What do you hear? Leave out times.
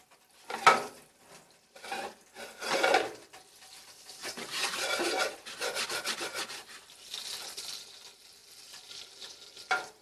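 Cooking at a stovetop.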